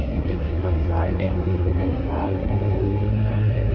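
Dirt bike engine idling, a steady low rumble.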